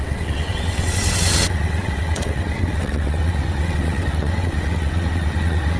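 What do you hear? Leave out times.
Honda ST1100 motorcycle engine idling steadily, with a few sharp clicks as the pannier and its mounting latch are handled.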